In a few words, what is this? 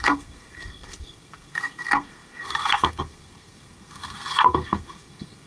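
construction work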